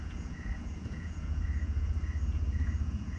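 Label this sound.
cricket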